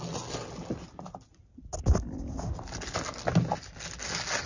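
Plastic release liner on a self-adhesive sound-deadening mat being handled and peeled back, crackling and rustling, with a brief lull about one and a half seconds in and a few sharp knocks after it.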